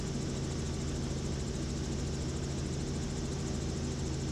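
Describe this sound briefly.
Helicopter in flight heard from inside the cabin: a steady engine and rotor drone with a strong low hum that holds level throughout.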